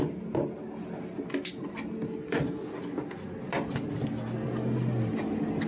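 A cardboard shipping box being torn open and the packaging inside handled: a tearing rustle at the start, then scattered knocks and clatters of the contents.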